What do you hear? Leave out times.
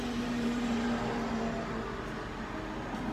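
Car idling, a steady hum heard from inside the car.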